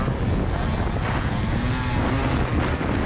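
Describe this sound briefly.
Small two-stroke moped engine at racing revs.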